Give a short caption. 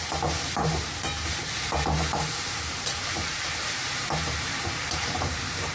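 Grated carrot and capsicum sizzling in hot oil in a metal kadhai, stirred with a flat steel spatula that scrapes and clicks against the pan.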